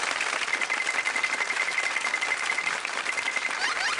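Audience of children and adults clapping and cheering, a dense patter of many hands. A high steady tone holds through the middle, and short rising sweeps come near the end.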